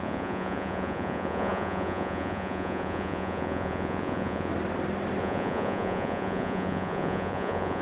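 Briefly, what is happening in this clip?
A train at a railway station.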